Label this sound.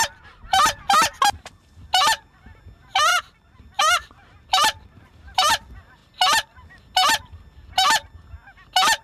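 goose call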